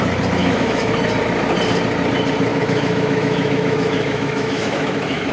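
Linde counterbalance forklift's engine running steadily as the truck manoeuvres, a constant mechanical hum with a held mid-pitched tone.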